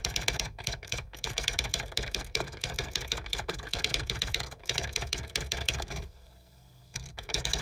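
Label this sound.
typewriter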